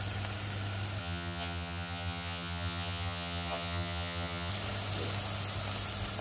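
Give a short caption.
Shredded beetroot frying and sizzling in oil in a clay pot while a wooden spoon stirs it.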